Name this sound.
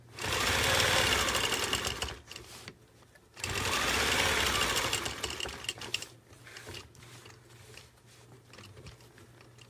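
quilting machine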